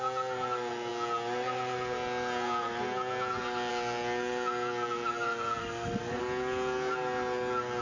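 Motorcycle engine held at steady high revs, its pitch sagging slightly a couple of times.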